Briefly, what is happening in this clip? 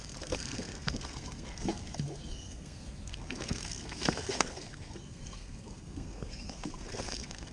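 A small hooked fish splashing at the water's surface in several short bursts as it is played in on light spin tackle, over water lapping against the rocks. Occasional short knocks come through.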